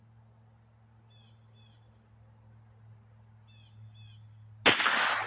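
A single gunshot about four and a half seconds in, with a sharp crack that rings out over most of a second: a 9mm round fired from a single-shot shotgun through a 9mm chamber adapter. Before it, a bird gives two pairs of short calls.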